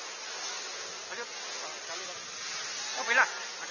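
A steady hiss of background noise with men's voices over it, one calling out loudly about three seconds in.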